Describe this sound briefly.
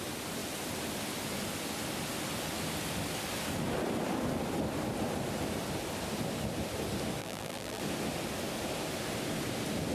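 Heavy downpour, a dense steady hiss of rain falling on the lawn, trees and porch.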